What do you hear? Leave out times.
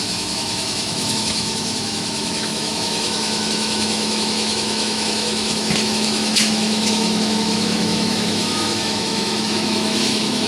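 Electric drive of a Tehag 6000 kg welding positioner running steadily, tilting the table, with a steady hum and a few sharp clicks.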